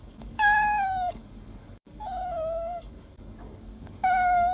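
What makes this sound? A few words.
cat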